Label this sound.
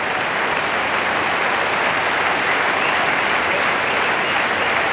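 crowd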